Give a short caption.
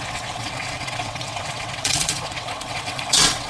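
Sauce ladled over rice in a stainless steel pot, and a metal ladle and spatula knocking against the pot's rim several times as the rice is mixed.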